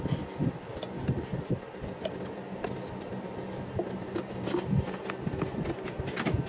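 Light, scattered taps and knocks of PVC drain pipes and fittings being handled and fitted together, over a steady low hum.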